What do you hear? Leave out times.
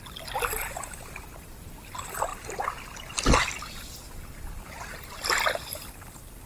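Small waves washing onto a beach.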